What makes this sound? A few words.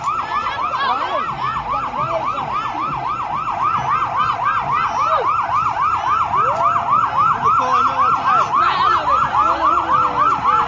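siren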